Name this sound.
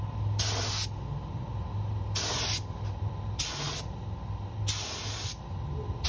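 spray gun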